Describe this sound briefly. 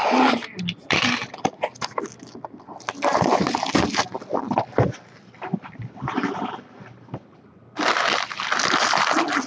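Plastic wrapping on a box of trading cards crinkling and tearing in irregular bursts as the box is unwrapped.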